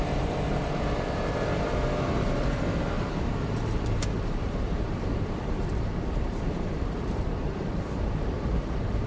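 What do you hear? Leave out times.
Road and tyre rumble heard inside the cabin of a 2017 Honda N-BOX Custom under way, with its 660 cc turbocharged three-cylinder engine.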